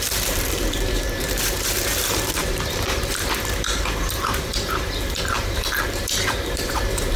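A person chewing a mouthful of Burmese salad, faint, with scattered soft crunches and mouth clicks that grow more frequent about halfway through.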